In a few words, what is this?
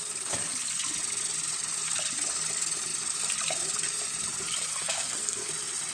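water tap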